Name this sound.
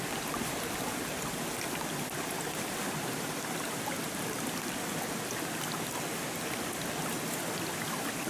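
stream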